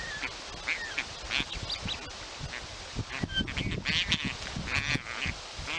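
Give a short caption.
Osprey chicks calling over and over with short, high chirps and slurred squeals as they squabble in the nest, over a low rumble.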